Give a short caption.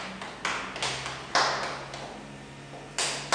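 A child's hands striking in quick, irregular bursts of sharp slaps, three to five at a time, each with a short ring.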